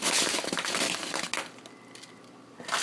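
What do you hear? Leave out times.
Plastic food packaging crinkling and rustling as bags and containers are handled and shifted on pantry shelves, in repeated irregular bursts with short pauses between.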